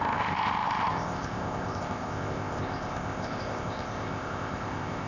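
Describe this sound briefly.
Soft, steady night-forest ambience hiss.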